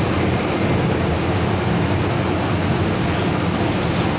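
Crickets trilling steadily: one continuous high-pitched trill over a faint background hiss.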